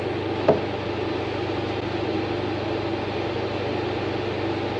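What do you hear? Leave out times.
Welding machine running steadily under load, a constant hum and fan drone as it drives heavy current through a 2.5 mm copper cable.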